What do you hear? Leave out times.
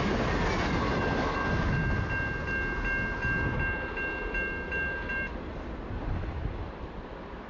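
Level-crossing bell ringing steadily while a VIA Rail P42DC locomotive sounds its horn for the crossing in the long-long-short-long pattern, the last blast dropping in pitch as the locomotive passes.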